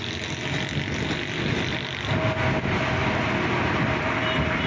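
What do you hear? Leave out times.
Steady engine and road noise from an open-sided auto-rickshaw on the move, with traffic running close alongside.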